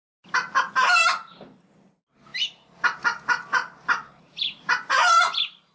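Chicken clucking: quick runs of short clucks, ending in a longer drawn-out call.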